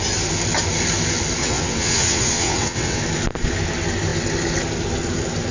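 Chopped tomatoes and onions sizzling in hot oil in a pan while a steel spoon stirs them, softening the tomatoes for a curry masala. There is one sharp click a little past halfway.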